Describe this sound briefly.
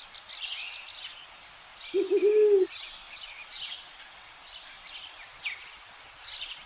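Birds chirping: many short high chirps all through.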